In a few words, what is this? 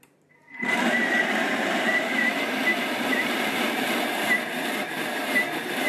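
food processor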